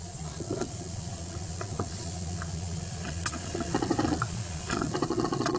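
A steady low hum with scattered clicks, and two short, rapid rattling bursts, the first about three and a half seconds in and the second about four and a half seconds in.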